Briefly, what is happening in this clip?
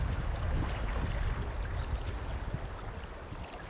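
Shallow river water running over stones.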